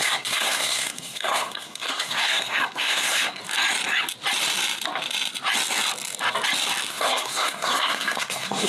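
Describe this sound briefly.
Ferrocerium rod scraped repeatedly with a striker over a bundle of wood shavings to light them.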